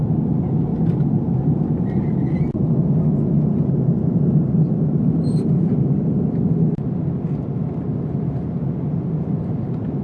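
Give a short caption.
Jet airliner cabin noise in flight, heard from a window seat.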